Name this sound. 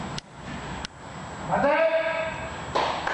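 applause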